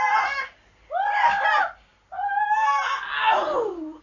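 Children screaming during rough play: three high-pitched screams, the third the longest, falling in pitch at its end.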